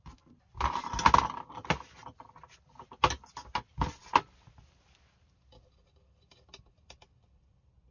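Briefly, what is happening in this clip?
Small metal clicks, taps and rattles of hand tools and parts being worked inside an airsoft rifle's lower receiver, prying a tangled trigger spring off the front pin.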